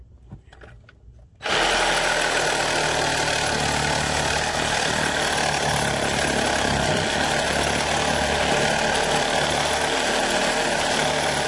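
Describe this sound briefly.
Reciprocating saw with a new carbide-tooth blade cutting through cast iron pipe.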